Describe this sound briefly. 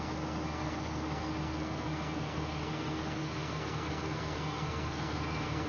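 Metso Norberg CV100 screening plant running steadily under load: its Deutz diesel engine and vibrating screen make a constant drone, with a wheel loader's diesel engine running alongside.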